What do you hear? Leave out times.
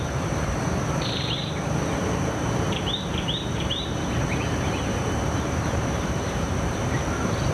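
Morning bird chorus: many short, falling chirps in quick clusters, over a steady high-pitched drone of insects.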